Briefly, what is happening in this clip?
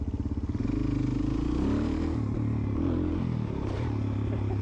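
Dual-sport motorcycle engine heard from the rider's seat, running at low revs.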